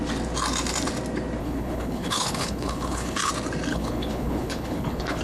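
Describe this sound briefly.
Crunching and chewing of a deep-fried Doritos tortilla chip.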